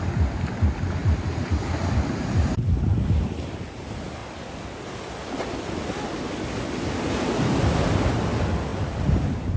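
Sea surf washing onto a beach, with wind buffeting the microphone in the first few seconds. About three seconds in the sound changes suddenly, then a wave builds and breaks, loudest about three-quarters of the way through, then recedes.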